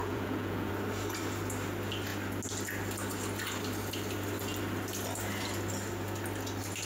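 Wet hands scrubbing a gritty homemade face-pack paste off the skin, faint squelching rubs with scattered small drips and ticks into a glass sink, over a steady low hum.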